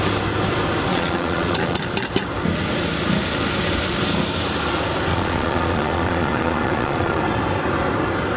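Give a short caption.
Tomatoes, onions and garlic sizzling in oil in an aluminium pot, with a metal ladle now and then clicking and scraping against the pot. A steady mechanical hum runs underneath.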